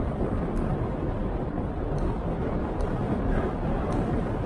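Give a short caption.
Steady wind rumble and road noise on a handlebar-mounted action camera on a moving bicycle, with a few sharp knocks.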